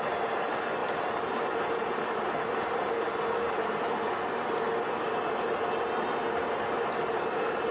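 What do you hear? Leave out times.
Built-in coffee grinder of a Sur la Table dual-boiler espresso machine grinding beans into a dosing cup, a steady grinding whir with a constant hum in it.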